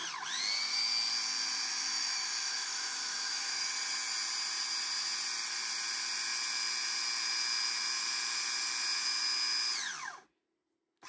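Prestige electric food chopper's motor beating eggs. It spins up with a rising whine, runs at a steady high whine for about ten seconds, then winds down and stops near the end.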